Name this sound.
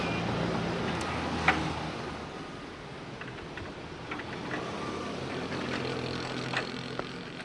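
traffic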